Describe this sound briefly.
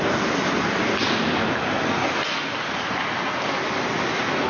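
Steady noisy din of a hockey game in progress, with a few scattered knocks.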